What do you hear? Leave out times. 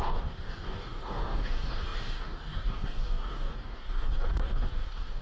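Sea water sloshing and splashing around a stand-up paddleboard, with wind rumbling on the microphone.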